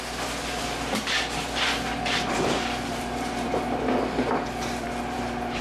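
Plastic bread bag rustling, with light clicks and clatter as slices are handled, over a steady low hum.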